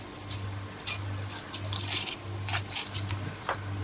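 Thin metallic transfer nail foil crinkling in a few faint, short crackles as it is handled and laid flat on a mat, over a faint low hum.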